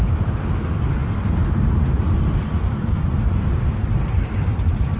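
Outdoor wind rumbling and buffeting on the microphone, mixed with the steady rush of nearby road traffic.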